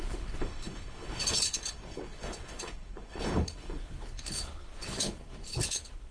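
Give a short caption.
Clothes rustling, with a few soft knocks and clicks, as a person undresses.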